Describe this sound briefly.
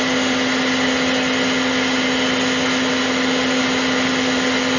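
Old vacuum cleaner run as a blower, its motor giving a steady hum with a strong, even pitch as it pushes air through a hose to inflate a large inflatable pool.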